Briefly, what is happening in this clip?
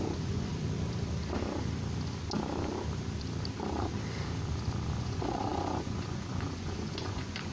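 Kitten purring steadily while comfort-sucking and kneading a fluffy bath rug, with runs of soft quick clicks from the sucking.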